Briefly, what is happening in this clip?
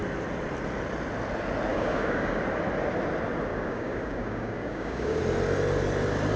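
Vespa scooter's single-cylinder engine running under way, mixed with wind and road noise from city traffic.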